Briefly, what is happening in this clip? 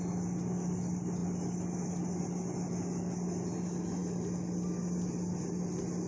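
Steady mechanical hum of a running motor: a constant low tone over an even rushing noise.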